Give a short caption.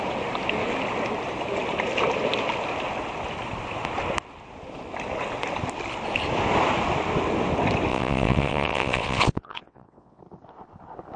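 Shallow lagoon water sloshing and splashing around a camera held at the surface, in a loud, uneven rush of water noise.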